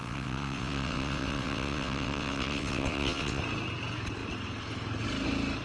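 ATV (quad bike) engine running under way, its pitch rising and falling a little with the throttle, with a few knocks and rattles about halfway through.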